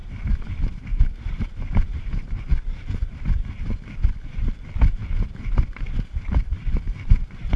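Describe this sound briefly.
Off-road vehicle driving fast over a rocky dirt trail: an uneven low rumble broken by constant jolts, knocks and rattles from the rough ground, with a faint steady high hum underneath.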